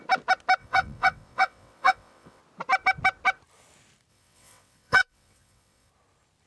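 Geese honking: a quick run of short honks at about five a second, then a shorter run of four, then one loud single honk.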